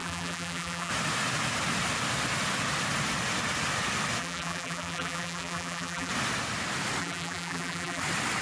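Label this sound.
stream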